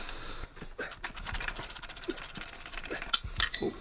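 Hand ratchet clicking rapidly and evenly while a bolt is backed out of the outboard's gearcase, then a few sharp metal clinks near the end.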